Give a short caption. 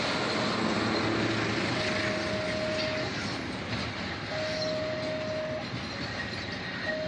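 Loaded freight train passing at a level crossing.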